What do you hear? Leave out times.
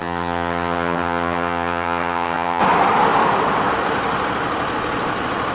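Fire engine siren wailing over the truck's engine during an emergency response.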